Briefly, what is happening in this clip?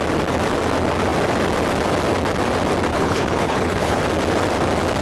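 Wind rushing over the microphone, mixed with tyre and road noise, as an E-Mobo DuoTork electric kick scooter rides fast under power: a steady rushing noise with no distinct motor note.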